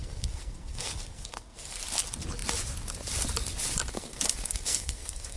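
Footsteps through dry grass and dead undergrowth: an irregular run of crunching and rustling, with a low rumble underneath.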